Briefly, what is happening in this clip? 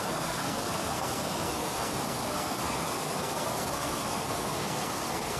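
Steady rush of river water tumbling over rock cascades and rapids.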